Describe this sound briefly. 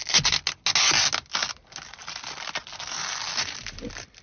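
Protective tape and plastic covers being peeled off a new car's interior trim.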